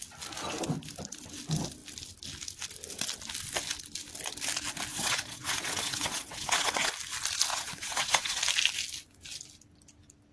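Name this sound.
candy wrapper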